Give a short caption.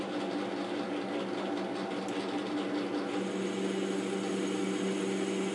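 Metal-turning lathe running steadily while the turning tool takes a cut on a large hub held in a four-jaw chuck.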